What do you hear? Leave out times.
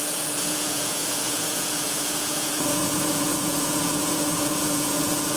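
Grain-handling machinery running with grain pouring through it: a steady mechanical whir over a hiss, with a steady hum.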